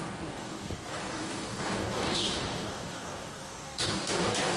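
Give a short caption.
Vertical Pittsburgh seam closer running, a steady motor hum under scattered metal clanks as the closing head works along the duct seam.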